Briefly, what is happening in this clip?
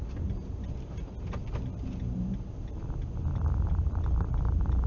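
Vehicle engine and tyres heard from inside the cab on a snow-covered hill, the wheels spinning and losing grip in the snow.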